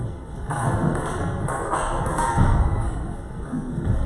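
Table tennis ball bouncing and tapping, a quick run of about six light impacts that ring briefly in the hall, between about one and two and a half seconds in.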